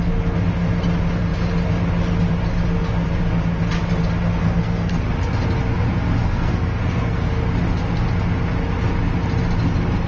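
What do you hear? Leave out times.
Tractor engine running steadily under load, heard from inside the cab, as it pulls a PTO-driven stalk shredder through stubble: a constant low drone with a steady tone over it and a few faint ticks.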